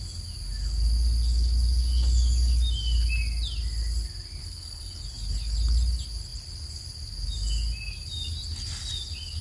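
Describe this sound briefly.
Outdoor ambience: insects droning steadily at a high pitch, birds chirping now and then, and a low rumble that swells and fades.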